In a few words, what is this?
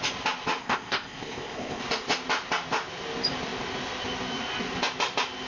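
hammer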